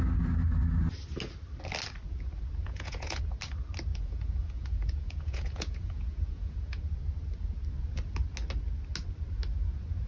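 Plastic bread bag being handled: scattered soft crinkles and crackles. A low hum in the background stops abruptly about a second in.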